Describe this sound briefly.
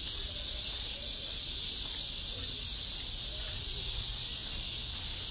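A steady, high-pitched chorus of summer insects, an unbroken shrill hiss.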